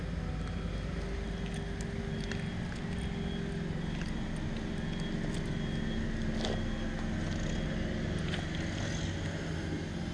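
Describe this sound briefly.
Steady low engine-like drone of a motor running somewhere out of sight, with a few faint clicks.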